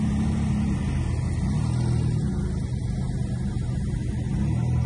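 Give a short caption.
Skid car's engine revving hard, heard from inside the cabin.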